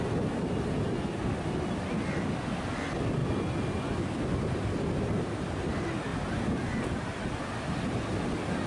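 Ocean surf breaking on a sandy beach, a steady wash of waves, with wind buffeting the microphone.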